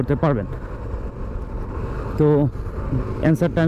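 A man talking, with the steady engine and road noise of a motorcycle being ridden in traffic filling the pause in the middle.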